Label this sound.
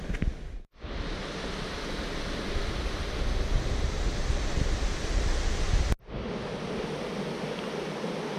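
river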